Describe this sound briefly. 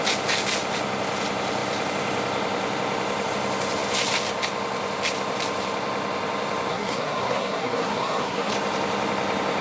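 A heavy vehicle's engine running steadily, with scattered clicks and knocks over it.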